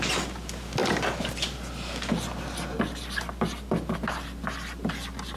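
Dry-erase marker writing on a whiteboard: a quick run of short squeaking and scratching strokes as a word is written letter by letter. There is a single sharper knock about half a second in, the loudest sound.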